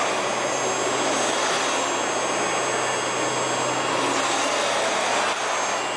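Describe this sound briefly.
Five-axis CNC machining center's spindle milling a model car body: a steady cutting and running noise over a constant low hum.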